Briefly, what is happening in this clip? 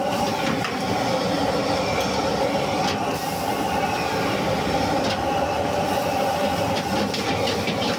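High-powered gas wok burner running loudly and steadily, under the clatter of a metal ladle and spatula scraping and knocking against the wok as fried rice is stir-fried and tossed.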